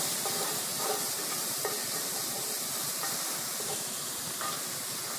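Minced garlic and red pepper flakes sizzling in hot olive oil in a cast iron skillet, a steady hiss that eases slightly. A metal spoon stirring them clicks and scrapes against the pan now and then.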